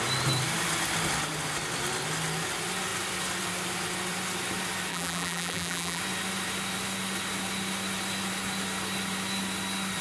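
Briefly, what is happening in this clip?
Single-serve personal blender motor running continuously as it blends chunks of beetroot, strawberry, watermelon and banana with a little water.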